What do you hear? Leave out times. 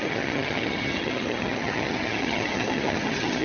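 Freight train tank cars rolling past, their steel wheels running on the rails with a steady rumble and rattle.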